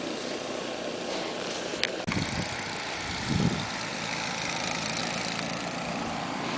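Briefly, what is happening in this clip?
Steady drone of a small motor running.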